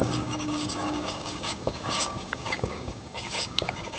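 Marker pen writing on a whiteboard: faint, irregular scratches and light taps of the felt tip.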